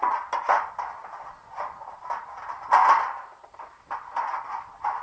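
Sheet-metal sections of a patio heater's reflector hood being handled and slid together on a wooden table: irregular scraping and rattling with a few sharp knocks, loudest about three seconds in.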